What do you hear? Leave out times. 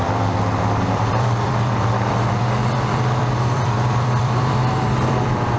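Engine and propeller of a trike powered paraglider running steadily under power, a loud droning tone that drifts a little in pitch with the throttle.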